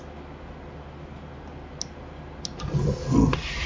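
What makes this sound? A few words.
computer mouse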